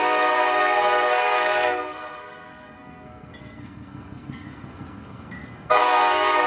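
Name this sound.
train horn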